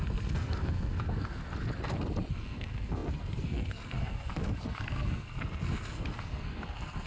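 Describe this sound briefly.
Wind buffeting the microphone of a camera on a mountain bike descending a rocky gravel trail, with the crunch of tyres on stones and many short clicks and rattles from the bike over the bumps.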